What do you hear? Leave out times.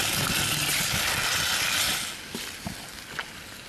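Marinated chicken frying in hot oil, a loud sizzle that swells and eases in waves as it is stirred.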